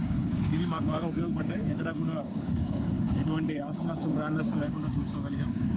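A man speaking into interview microphones, over a steady low rumble.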